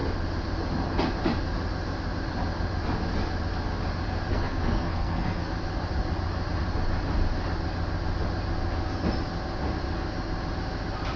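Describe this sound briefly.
Interior of a KiHa 110 series diesel railcar under way: a steady low rumble of engine and wheels.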